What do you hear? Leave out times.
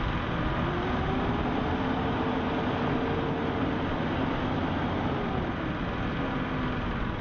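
A Claas Jaguar self-propelled forage harvester chopping maize alongside a Case IH Optum tractor hauling a silage trailer. Heavy diesel engines run steadily under load, with an engine's pitch rising and falling in two long swells.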